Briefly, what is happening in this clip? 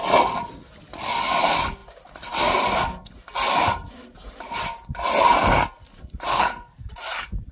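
Handsaw cutting through wood.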